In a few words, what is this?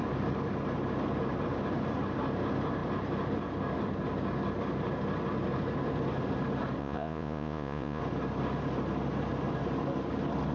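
diesel engine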